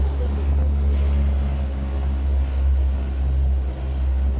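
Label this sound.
boat engine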